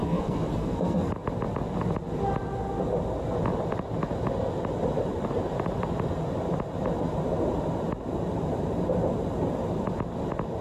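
Chikuho Electric Railway 3000-series electric car running along the line, heard from inside the car: a steady rumble of wheels on rails with many irregular sharp clicks.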